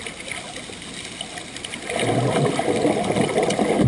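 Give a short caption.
Air bubbles from a diver's exhaled breath bubbling and gurgling underwater, heard through a camera's waterproof housing, in two long choppy spells.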